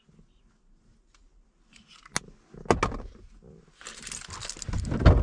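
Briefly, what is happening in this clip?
Small clicks and knocks of objects being handled inside a pickup cab.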